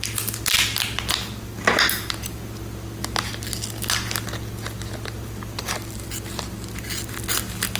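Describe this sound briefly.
Intermittent crinkling and tearing of thin plastic packaging, with scattered short clicks as small slime ingredients and clear fishbowl beads are handled.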